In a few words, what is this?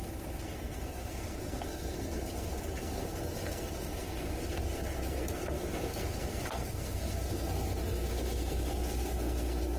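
boat engine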